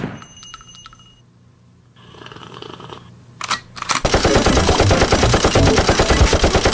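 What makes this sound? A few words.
rattle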